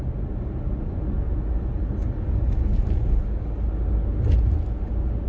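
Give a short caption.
Car driving on city streets: a steady low rumble of engine and tyre noise, with a few faint ticks scattered through it.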